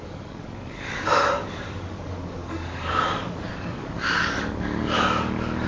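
A person's breathing: four short, audible breaths spaced one to two seconds apart.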